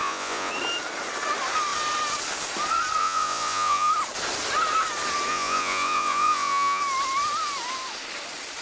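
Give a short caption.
Children riding a sled down a snowy hill, squealing in long, held, wavering cries.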